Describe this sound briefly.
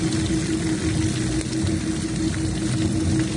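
Small whole fish sizzling and crackling as they pan-fry in hot oil, over a steady hum.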